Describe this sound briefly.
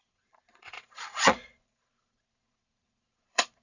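A VHS cassette and its case being handled.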